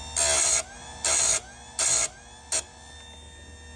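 Small electric chainsaw chain sharpener grinding a chain tooth in four passes: three short grinds of about half a second each, then a brief final touch. The steady hum of its running motor sounds underneath.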